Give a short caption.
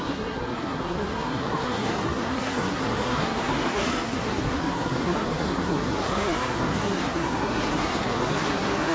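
Ocean surf breaking and washing through the shallows around the wader, with wind rumbling on the microphone.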